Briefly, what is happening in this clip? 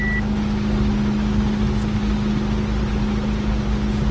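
A 2005 Toyota Corolla's engine running with a steady hum.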